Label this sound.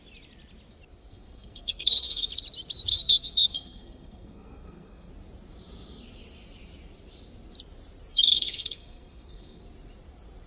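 bird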